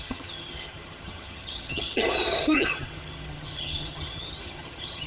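A man coughs, a short double cough about one and a half seconds in. Faint bird calls with thin gliding whistles can be heard before and after it.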